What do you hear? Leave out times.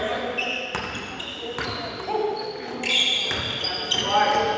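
Basketball being dribbled on a hardwood gym floor, with sneakers squeaking and players calling out in a large echoing hall.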